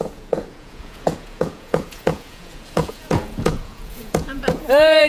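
Wood being chopped or struck with quick, regular blows, about three a second, loudest in the middle. A voice calls out near the end.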